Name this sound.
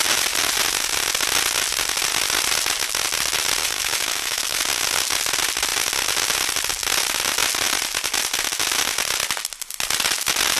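firework fountain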